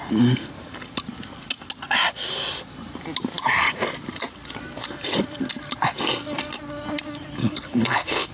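Close-up wet chewing and lip-smacking clicks, irregular, as a man eats cooked eel with his fingers. Insects sing steadily in the background.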